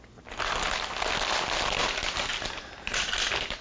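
Plastic parts bags crinkling and crackling as they are handled. The sound begins about half a second in and is busiest in the middle.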